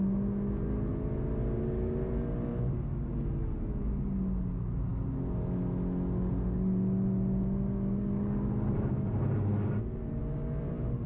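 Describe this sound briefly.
VW Golf 7.5 GTI TCR's turbocharged 2.0-litre four-cylinder driven hard, heard from inside the cabin.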